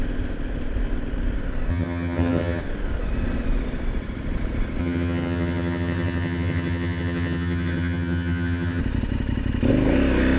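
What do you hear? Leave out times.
2017 KTM 1090 Adventure R's V-twin engine running at low road speed.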